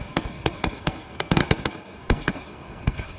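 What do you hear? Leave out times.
Fireworks going off close by.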